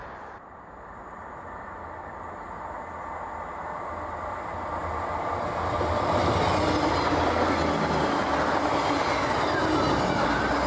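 Short diesel multiple unit passenger train approaching along the main line and passing, its engine and wheels on the rails growing louder from about half a second in and staying loud through the pass.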